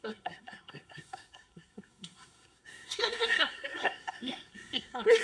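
Person laughing: soft chuckles at first, breaking into louder laughter about two and a half seconds in.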